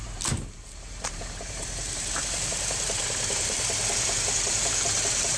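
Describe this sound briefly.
A few small switch clicks.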